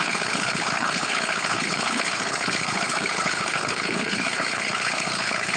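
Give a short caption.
DLE two-stroke gasoline engine of a 47% Pilot-RC Decathlon model airplane idling steadily with the propeller turning.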